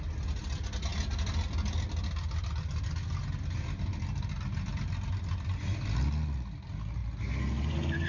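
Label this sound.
car engine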